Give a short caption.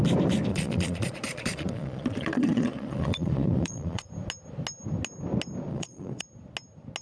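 A pointed steel tool tapping and chipping at stony soil around a crystal.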